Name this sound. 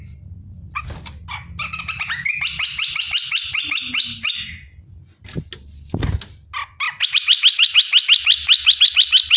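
bulbul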